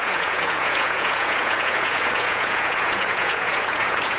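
Theatre audience applauding steadily after a lot is sold at auction, a dense patter of many hands clapping.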